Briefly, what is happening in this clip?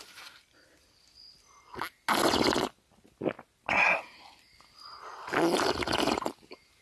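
A man slurping water from a hollow scooped in a cut banana stem, in several noisy sucks.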